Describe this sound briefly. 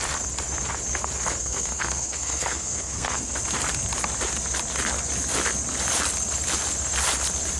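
Footsteps on a gravel and grass path.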